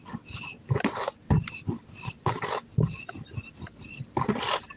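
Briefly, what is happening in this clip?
Hands working a ball of dough inside a plastic tub: irregular soft knocks and rustling handling noises, close to the microphone.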